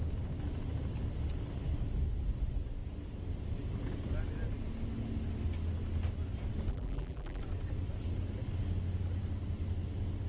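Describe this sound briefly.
Long-distance coach bus driving along the highway, heard from inside the cabin: a loud, steady low drone of engine and road noise.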